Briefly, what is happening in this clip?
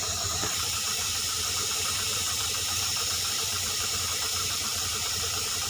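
Tractor-driven air compressor running steadily: a constant engine drone under an even hiss of air.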